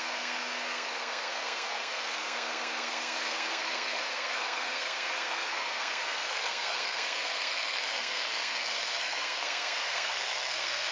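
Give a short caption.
International Harvester farm tractor's engine running while hooked to a pulling sled.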